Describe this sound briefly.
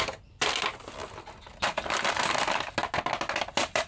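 Cardboard box and plastic packaging of an action figure being handled and opened by hand: a dense run of crackles, snaps and taps.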